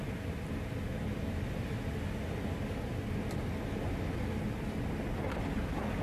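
Wind howling through a cabin door: a steady, deep rushing noise, with a faint wavering whistle coming in near the end and a light click about five seconds in.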